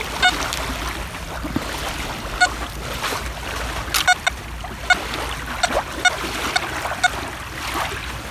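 XP ORX metal detector with an elliptical HF coil giving short, high beeps as the coil is swept over the sand: about nine brief chirps, a few close together in the middle, over a steady low background noise.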